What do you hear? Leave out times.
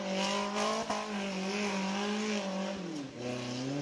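Off-road vehicle engine revving hard under load.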